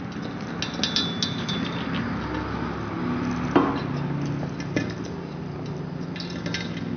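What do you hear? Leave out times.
A small pet squirrel clambering over and gnawing at metal bed-frame bars: faint, scattered scratchy clicks and taps.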